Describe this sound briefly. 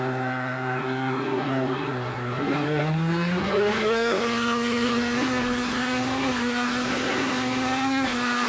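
Rotary engine of a Mazda RX-7 drag car, heard from inside the car during a quarter-mile pass.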